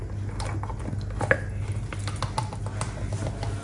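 Cold whipping cream pouring thick from a carton spout into a plastic bowl of ingredients, making faint small plops and clicks, with one sharper click about one and a half seconds in, over a low steady hum.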